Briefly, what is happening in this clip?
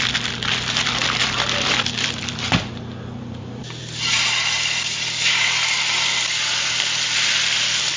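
A plastic bag crinkles as it is handled.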